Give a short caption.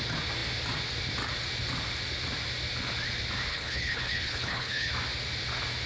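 Hoofbeats of a reining horse loping on soft arena dirt.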